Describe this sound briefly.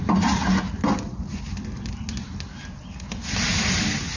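Straw fire crackling in a clay chulha under an iron tawa as rotis cook, with scattered clicks and knocks from handling the bread and pan.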